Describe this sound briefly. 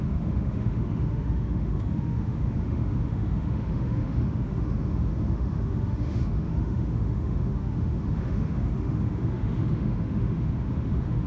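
Steady cabin noise of a jet airliner on its landing approach with the flaps down: a loud, even, low rumble of engines and rushing air, with a faint thin steady tone above it.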